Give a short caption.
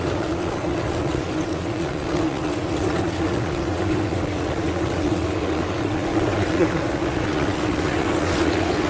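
A boat engine running steadily on the water with a constant hum, along with rushing water and wind on the microphone.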